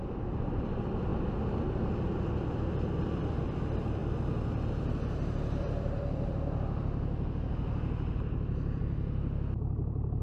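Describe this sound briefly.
1992 Toyota Land Cruiser HDJ81's 1HD-T turbo-diesel straight-six, heard at the tailpipe of its 2.5-inch straight-pipe exhaust while driving.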